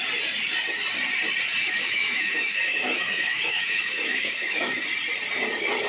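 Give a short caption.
Horizontal band sawmill running through a log: a steady high-pitched whine over a hiss.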